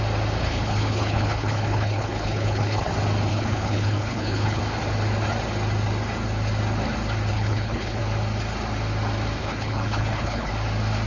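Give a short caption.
Tracked whole-tree chipper's diesel engine running steadily under load while chipping wood. It makes a loud low drone that throbs rhythmically in the later part.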